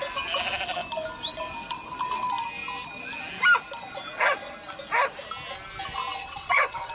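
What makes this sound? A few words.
hawk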